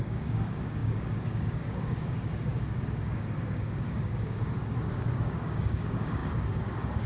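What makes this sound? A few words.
fire truck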